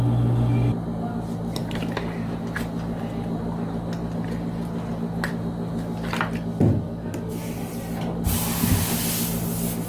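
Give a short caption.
Steam iron pressing fabric.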